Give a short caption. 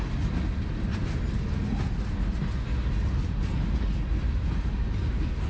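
Freight cars of a long manifest train rolling slowly past: a steady low rumble of steel wheels on rail, with occasional clicks.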